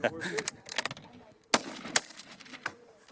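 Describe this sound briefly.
Gunshots from small arms.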